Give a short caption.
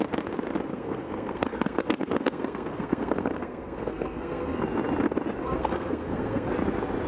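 Aerial fireworks display: a dense, continuous crackle of many bursting shells, with sharper bangs scattered all through.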